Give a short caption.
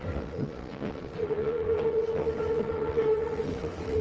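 Electric commuter train running past on the line, with a steady whine and the clicks of wheels over rail joints.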